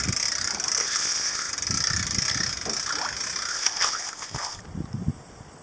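Kayak paddle strokes: water splashing and dripping off the blades with a steady hiss. The paddling stops about four and a half seconds in and it goes quieter, with a few soft low thumps.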